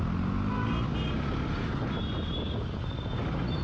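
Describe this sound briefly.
Motorcycle engine revving up and falling back repeatedly through the gears, with wind on the microphone. Traffic horns honk around it several times.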